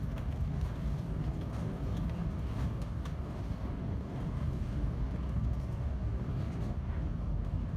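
Steady city street noise, a deep rumble of passing traffic.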